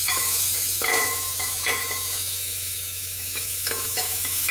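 Onions and tomatoes frying in oil in an aluminium pressure cooker, sizzling steadily, while a spoon stirs them and scrapes and knocks against the pot about once a second.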